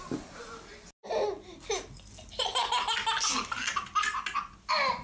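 Baby laughing in repeated short bursts.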